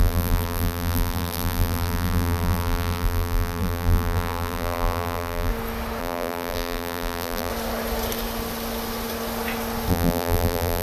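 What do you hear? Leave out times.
A strong honeybee colony in an open hive, buzzing as one steady hum with its overtone. Underneath are low wind rumble on the microphone and scattered knocks and scrapes of a metal hive tool against wooden frames.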